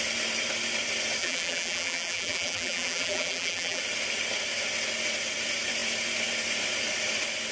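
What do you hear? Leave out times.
Electric coffee grinder motor running steadily, grinding coffee beans for espresso.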